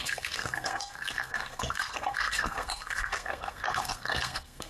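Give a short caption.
A dog chewing and smacking on raw meat taken from the hand, a close run of wet mouth clicks and smacks.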